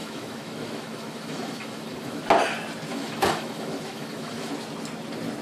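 A drinking glass set down on a hard countertop: two sharp knocks about a second apart, near the middle.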